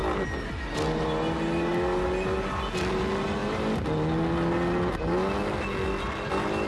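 Modified VW Scirocco accelerating hard through an aftermarket Fi Exhaust. The engine note climbs in pitch and drops back at each gear shift, several times in a row.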